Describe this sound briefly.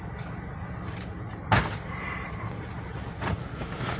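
Car engine idling, heard inside the cabin, with a few scattered clicks and knocks.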